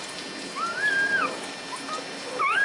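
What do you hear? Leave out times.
Newborn Irish setter puppies crying: a string of short, high squeals, each rising and falling in pitch, as the mother licks them clean.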